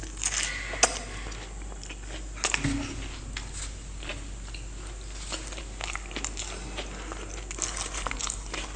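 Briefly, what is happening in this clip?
Close-miked eating: a person biting and chewing crisp fried Indian street food, with irregular crunches.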